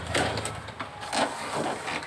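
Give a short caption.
Foil-faced heat insulation mat rubbed and crinkled as hands press and smooth it onto the underside of a car bonnet.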